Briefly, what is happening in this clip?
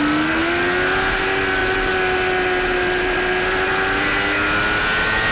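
Sport motorcycle engine heard from onboard, with wind rushing over the microphone.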